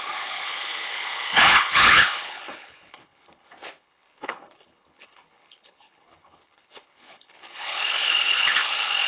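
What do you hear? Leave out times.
A handheld electric power tool runs with a steady motor whine.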